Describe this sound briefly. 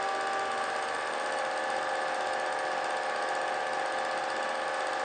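Vintage film projector running: a steady mechanical whir from its motor and mechanism, with a few steady tones that waver slightly in pitch.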